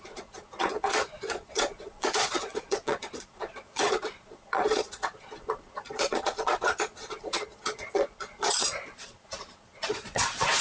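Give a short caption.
Scattered clicks, taps and knocks of hands handling and working on an LED TV's metal back chassis and plastic parts.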